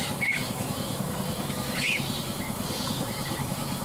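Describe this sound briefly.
Low, steady rumble of a diesel locomotive's engine as the train approaches slowly.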